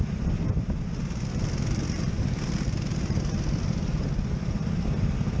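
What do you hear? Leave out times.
Rental go-kart engines idling together while the karts sit still in a queue, a steady low rumble with no revving.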